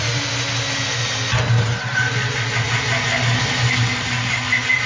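Drill driving a 32 mm tungsten carbide hole saw through the metal wall of a brew pot, pushed hard at moderate speed. The motor runs steadily; the teeth bite in about one and a half seconds in, with a high squeal near the end as the saw cuts through.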